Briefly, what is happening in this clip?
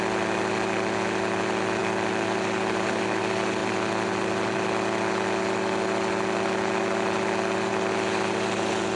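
Gyroplane's engine and propeller running steadily in cruise flight, one constant drone that doesn't change, with an even rush of wind noise over it.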